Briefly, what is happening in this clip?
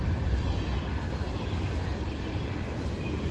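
Freight cars of a Florida East Coast train rolling past close by: a steady heavy rumble of steel wheels on rail, with repeated clicking as the wheels cross rail joints and a faint high squeal from the wheels.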